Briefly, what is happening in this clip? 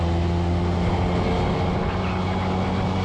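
Suzuki outboard motor opened up to speed.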